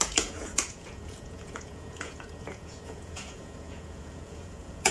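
Metal ladle clinking lightly against the cooking pot while broth is scooped out, a few sharp clicks close together in the first second and fainter ones spaced out after. A short louder noise comes near the end.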